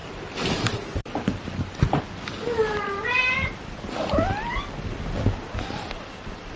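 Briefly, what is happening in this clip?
British shorthair kittens meowing.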